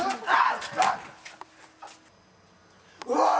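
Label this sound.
human voice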